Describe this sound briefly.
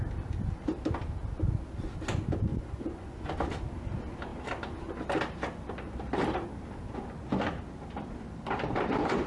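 A plastic electric radiator fan and shroud being worked down into place in a pickup's engine bay: scattered knocks, clicks and scraping of plastic on plastic.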